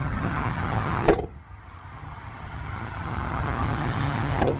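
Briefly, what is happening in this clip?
Citroën Jumper van's 3.0 HDi diesel engine running at idle with a steady rumble, broken by several sharp knocks.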